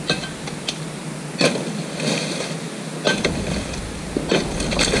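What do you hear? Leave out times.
Footsteps through dry forest leaf litter and undergrowth.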